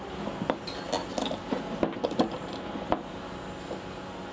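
A string of light metallic clicks and clinks as a steel rod and nut are handled and fitted into a drilled wooden block on a wooden workbench, over a faint steady hum.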